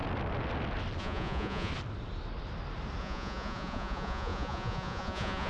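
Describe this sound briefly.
Wind rushing over the camera microphone during a descent under an open parachute canopy.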